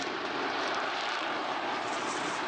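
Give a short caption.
Jet roar of a B-1B Lancer bomber's four turbofan engines on departure.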